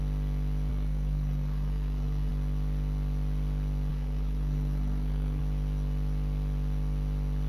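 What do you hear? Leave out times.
A steady, unchanging electrical hum with a faint buzz above it, and no other sound.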